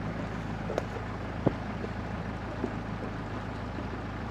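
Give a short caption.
Land Rover Defender 110 engine running steadily as the vehicle wades in a river, under the wash of the moving water.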